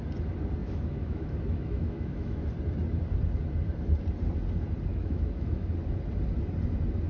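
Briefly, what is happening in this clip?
Car driving slowly on a city street, heard from inside the cabin: a steady low rumble of engine and tyre noise.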